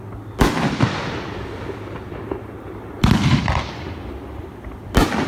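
A 500-gram consumer fireworks cake firing its shells: four sharp, echoing bangs, the last two close together near the end, with a few smaller crackles just after the second.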